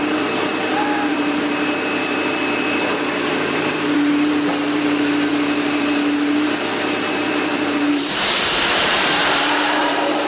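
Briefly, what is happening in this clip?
Water-well drilling rig running with a steady machine drone and a humming tone that drops out and returns several times.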